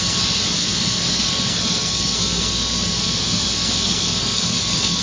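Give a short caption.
Steady hiss and rumble of a street-food kitchen, with a few sharp knocks.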